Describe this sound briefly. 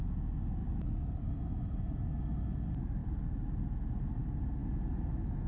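Helicopter in flight heard from inside the cabin: a loud, steady engine and rotor noise, heaviest in the low end.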